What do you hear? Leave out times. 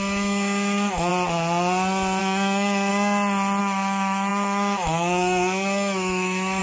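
Chainsaw cutting through a felled coconut palm trunk.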